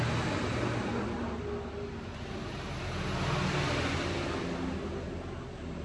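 A motor vehicle engine running close by, with rushing road-like noise that swells about a second in and again around four seconds in.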